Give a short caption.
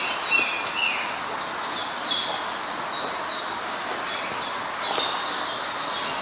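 Songbirds singing in woodland: many short chirps and warbled phrases, high-pitched, over a steady background of outdoor noise.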